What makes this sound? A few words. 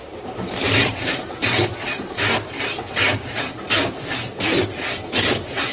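hand saw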